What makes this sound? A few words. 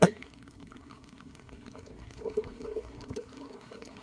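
frying pan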